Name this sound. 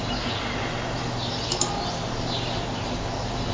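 computer mouse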